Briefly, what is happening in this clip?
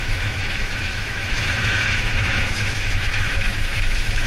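Specialized Stumpjumper mountain bike riding fast down a gravel singletrack: a steady rumble of tyres on dirt and wind over the helmet-camera microphone.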